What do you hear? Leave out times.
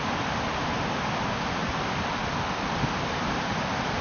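Steady roar of ocean surf, an even wash of breaking waves with no rise or fall in level.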